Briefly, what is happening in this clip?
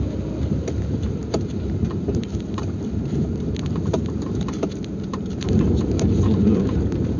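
Small car driving over a rough, bumpy dirt track, heard from inside the cabin: a steady low rumble of engine and tyres with scattered knocks and rattles from the bumps.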